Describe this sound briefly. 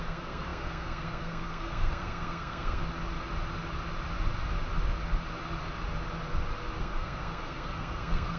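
Steady background noise with no speech: a low, unevenly fluctuating rumble with a hiss above it and a faint steady hum.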